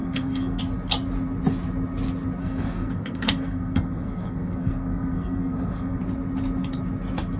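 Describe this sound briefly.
3D-printed plastic pin parts and a pegboard being handled: scattered small plastic clicks and taps as the pins are pushed through the board's holes into the base parts, over a faint steady hum.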